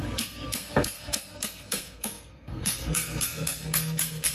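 A toothed metal scraper with a wooden handle worked in quick strokes over a large tuna's skin, each stroke a sharp click, about three a second, with a short pause a little past the middle.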